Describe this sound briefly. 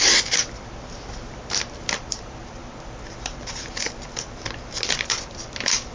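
A paper mailing envelope being handled and torn open by hand: a series of short paper rustles and rips.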